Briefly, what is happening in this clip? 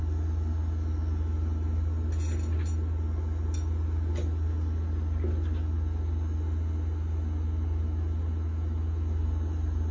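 Pen-style rotary tattoo machine running steadily as it inks skin, giving a continuous low hum.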